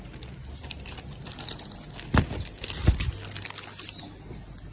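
Rustling and light clicks with two sharp thumps, about two and a half and three seconds in, over a steady low hum: handling noise from a phone carried by hand.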